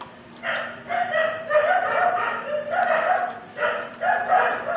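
A dog barking and yipping repeatedly, a run of short high-pitched calls beginning about a second in.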